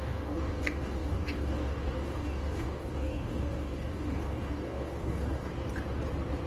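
A person chewing fried tempeh and basil leaves, with a few short wet mouth clicks, over a steady low hum.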